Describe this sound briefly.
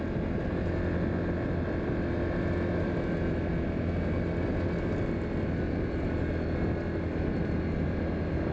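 2019 Yamaha Grizzly 700 ATV's single-cylinder engine running under way on a trail.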